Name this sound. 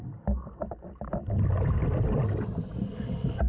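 underwater bubbles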